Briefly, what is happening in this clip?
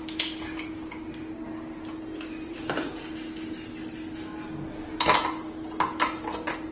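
Irregular clicks, clinks and knocks of hard metal and plastic parts as the battery cover is handled and pressed into place on the full-metal Huina 1580 RC excavator.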